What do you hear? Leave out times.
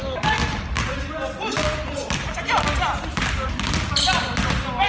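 Basketballs dribbled hard and fast on a hardwood gym floor: a dense, irregular run of bounces from several players at once.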